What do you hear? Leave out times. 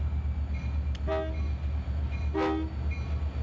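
A pair of EMD GP39-2 diesel locomotives, with turbocharged 12-cylinder engines, rumbling loudly as they pass.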